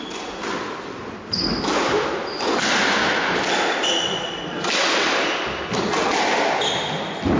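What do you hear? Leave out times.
Squash rally: the ball striking rackets and the court walls in sharp knocks, with short high squeaks of shoes on the wooden floor between shots.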